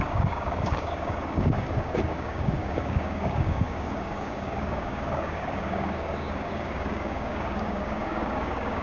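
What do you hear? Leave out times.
Bell Boeing MV-22B Osprey tiltrotor running on the ground with its proprotors turning, heard from a distance as a steady drone.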